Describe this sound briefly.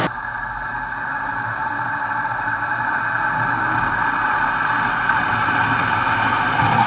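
American Flyer S-gauge electric model train running on the layout's track: a steady rolling rumble and clatter of the cars' wheels on the rails.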